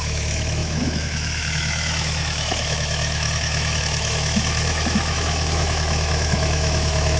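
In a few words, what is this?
tractor engine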